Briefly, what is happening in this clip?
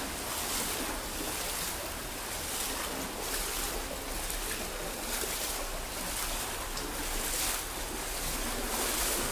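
Shallow stream water rushing over stones in a narrow rock gorge, with a steady run of regular splashes from someone wading barefoot through it. A low rumble of wind on the microphone runs under it.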